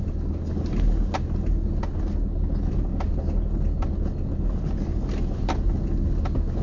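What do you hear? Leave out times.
Kia Mohave SUV driven slowly over a rough, rutted dirt trail, heard from inside the cabin as a steady low rumble of engine, tyres and suspension.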